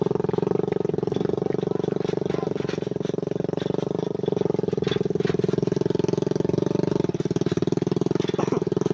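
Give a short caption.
Small motorcycle engine of a homemade car running steadily at an even speed, with a few light knocks.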